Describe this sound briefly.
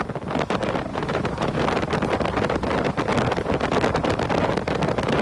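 Wind rushing over the microphone on a moving motorbike, with the bike running underneath.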